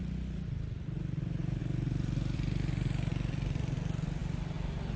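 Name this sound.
vehicle engine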